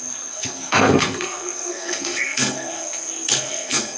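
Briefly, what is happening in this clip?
Hooked metal knife scraping the outer bark off a fresh cinnamon stick in short, sharp strokes.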